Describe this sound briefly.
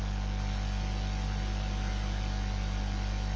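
Steady low electrical hum with a faint hiss under it, the mains hum and noise of the recording setup.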